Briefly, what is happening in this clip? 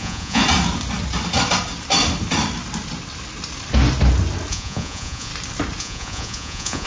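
A rice-paper and egg wrap sizzles faintly and steadily in a nonstick frying pan on the stove's residual heat, the burner just switched off. Several sudden knocks and clatters cut through it.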